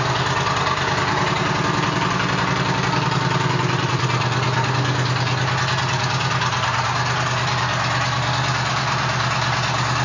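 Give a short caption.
2009 Yamaha V Star 950's air-cooled V-twin, fitted with a Vance & Hines 2-into-1 exhaust, started up.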